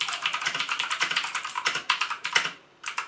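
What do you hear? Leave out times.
Steady fast typing on a Unicomp UltraClassic buckling-spring keyboard: a dense clatter of key clicks broken by a few brief pauses.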